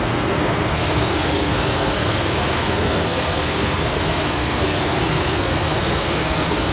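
Compressed-air gravity-feed spray gun hissing steadily as it sprays matt lacquer onto an alloy wheel; the hiss turns sharper and brighter about half a second in.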